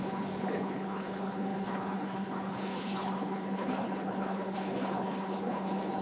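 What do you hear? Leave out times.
A steady machine hum made of several even tones, with a few faint clicks.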